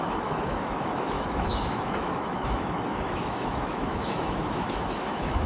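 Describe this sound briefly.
Tropical forest ambience: a steady high-pitched insect drone.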